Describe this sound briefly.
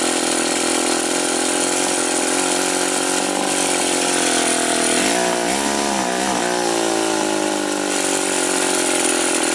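Remington SL-11 A two-stroke chainsaw running after its repair, idling steadily and revved up and back down in throttle blips.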